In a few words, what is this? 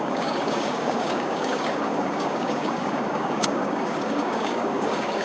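ship wake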